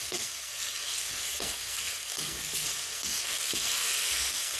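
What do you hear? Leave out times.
Shrimp and broccoli sizzling in a hot wok, stirred and tossed with a perforated metal skimmer that scrapes and knocks against the wok in frequent short clicks.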